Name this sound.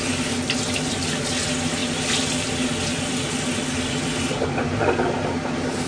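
kitchen tap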